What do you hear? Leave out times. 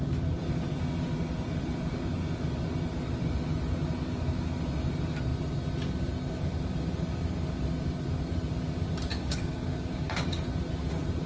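Steady low hum of running factory machinery with a constant droning tone.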